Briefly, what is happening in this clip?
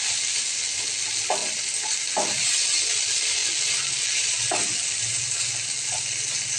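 Diced eggplant in tomato sauce sizzling in a nonstick frying pan while a wooden spatula stirs it, with irregular scrapes and taps of the spatula against the pan.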